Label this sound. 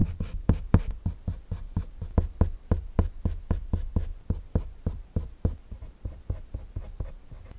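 colored pencil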